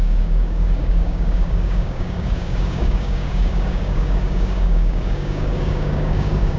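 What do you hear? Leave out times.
A car driving slowly along a rough dirt track: steady engine hum under a continuous low rumble from the tyres on the gravel.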